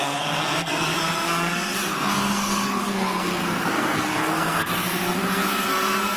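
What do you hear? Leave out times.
Several Yamaha cadet-class racing karts' small two-stroke engines buzzing together in a pack. Their pitches overlap, climbing as they accelerate and dipping as they back off for the corners.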